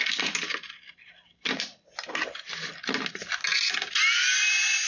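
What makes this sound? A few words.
electric screwdriver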